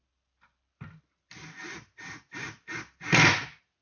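Cordless drill run in a series of short trigger bursts, boring pilot holes for small brass hinge screws; the last burst, near the end, is the loudest.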